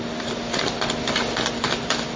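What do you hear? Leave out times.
A deck of tarot cards being shuffled by hand, a fast, irregular run of crisp card clicks and flutters as the cards are worked from one hand to the other.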